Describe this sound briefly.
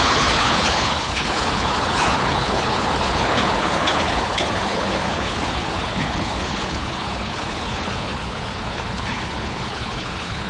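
Freight train's tank cars and covered hoppers rolling past: a steady rumble of steel wheels on rail with scattered clicks over the rail joints.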